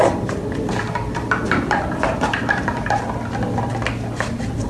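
Irregular pattering and scuffing of a person's sandalled footsteps and a German Shepherd's paws on wet paving stones during rough play, with a brief louder sound right at the start.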